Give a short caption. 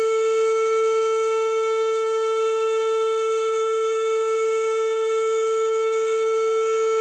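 Siren-style emergency alert alarm.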